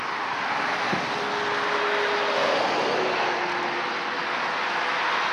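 A steady rushing noise that slowly swells, peaks about two and a half seconds in and eases off, with a faint hum that drops in pitch at the peak, as a vehicle passes by. A light knock about a second in.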